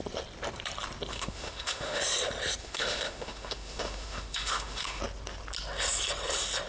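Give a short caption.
Close-up eating sounds of spicy chatpatey snack mix.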